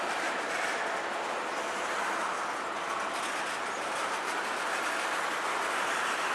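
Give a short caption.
Freight cars of a Montana Rail Link manifest train rolling past close by, wheels running steadily on the rails.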